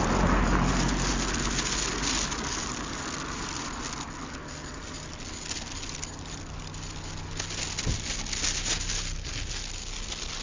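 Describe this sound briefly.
Road traffic: car engines running and vehicles passing.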